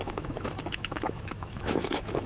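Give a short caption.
Close-miked eating-show sounds: many irregular wet clicks and crackles as plastic-gloved hands pull apart raw shrimp in chili sauce and roe, along with chewing.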